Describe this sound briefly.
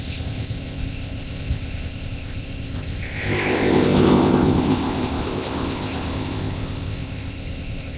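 Insects trilling steadily in a high, rapidly pulsing chorus over the low rush of surf.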